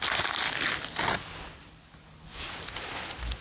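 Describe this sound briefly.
A plastic bag of aluminium pop rivets crinkling as the rivets are rummaged out, with metal rivets clinking against each other. Scattered light clicks and taps follow as single rivets are pushed into holes in a steel muffler end cap and a hand rivet tool is handled.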